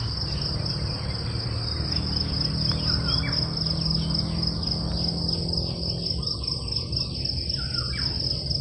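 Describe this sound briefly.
Insects chirring in a steady, fast-pulsing high drone.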